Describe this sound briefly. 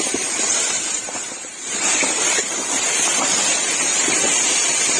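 Rice leaves and stalks rustling and brushing against the camera microphone as it pushes through a tall rice paddy.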